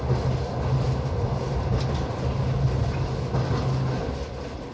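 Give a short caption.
Passenger train running, heard from inside the carriage: a steady rumble of the wheels on the track.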